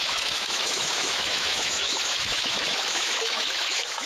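Icy water splashing and churning close to the microphone as a person thrashes in it, steady throughout and easing slightly near the end.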